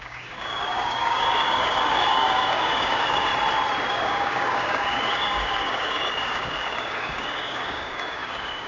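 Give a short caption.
Crowd applauding, with several long, high whistles over the clapping.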